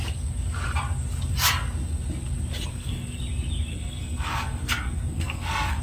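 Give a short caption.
Hand sanding body filler on a steel dash panel with a foam sanding sponge.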